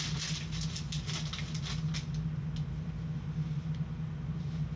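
A foil trading-card pack wrapper crinkling and tearing as it is pulled open: a quick run of crackles, loudest at the start, that dies away about two and a half seconds in. A steady low hum runs underneath.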